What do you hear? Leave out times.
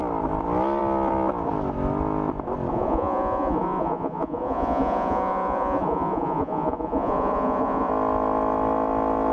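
Yamaha R1's inline-four engine through an Akrapovic full exhaust system, ridden on the road: revs held mostly steady with several brief dips.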